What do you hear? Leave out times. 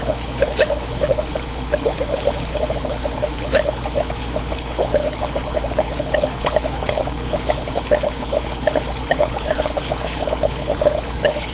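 Aquarium water bubbling and trickling continuously, with a steady low hum underneath.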